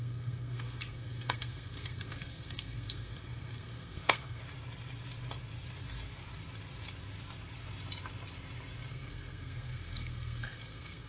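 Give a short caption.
Breaded onion rings deep-frying in hot oil in a small stainless steel saucepan: a steady sizzle. Metal tongs click and tap against the pan now and then.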